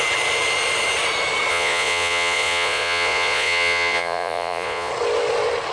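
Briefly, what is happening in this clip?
Huina 580 RC excavator's electric motors and gearboxes whining steadily under a dense mechanical hiss.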